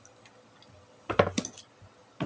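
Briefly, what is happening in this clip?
Plates and cutlery clinking and knocking on a table.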